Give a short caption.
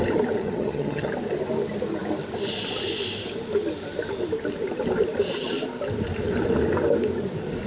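Scuba regulator breathing underwater.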